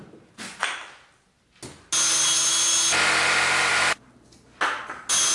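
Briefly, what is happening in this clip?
Power tools working expanded PVC sheet: a jigsaw cutting out letter shapes and a DeWalt cordless drill/driver boring holes through them.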